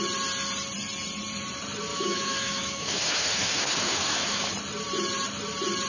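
Small electric motor of a miniature model machine running with a steady hum and a soft knock about once a second. About halfway through, a louder hiss lasts nearly two seconds as dry grey mix slides down the chute into the red drum.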